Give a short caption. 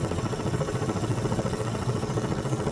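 High-frequency chest wall oscillation vest running during a cystic fibrosis airway-clearance treatment: a steady machine hum with a rapid, even pulsing, alongside a nebulizer.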